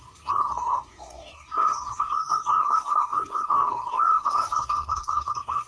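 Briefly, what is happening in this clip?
Zebra dove (perkutut) singing: repeated phrases of low coos and fast trilled runs at one pitch.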